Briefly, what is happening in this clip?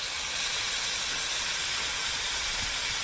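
Chopped tomatoes and onions sizzling in hot coconut oil in a large aluminium pot.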